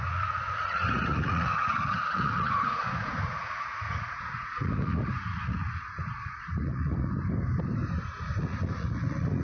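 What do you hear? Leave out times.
Road traffic on a multi-lane avenue: cars, pickups and a minibus driving by below.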